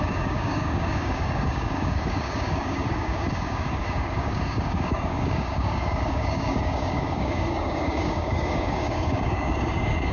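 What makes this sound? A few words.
farm machinery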